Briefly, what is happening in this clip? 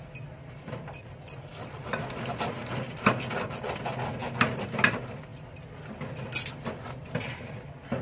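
A knife and fork cutting open a whole roast chicken in a ceramic baking dish: the metal cutlery clinks and scrapes against the dish at irregular intervals, over a steady low hum.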